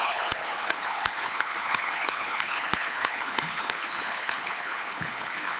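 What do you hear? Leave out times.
Large audience applauding.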